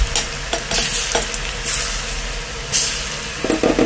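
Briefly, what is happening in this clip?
Rice pakoda batter frying in hot oil in an iron kadhai.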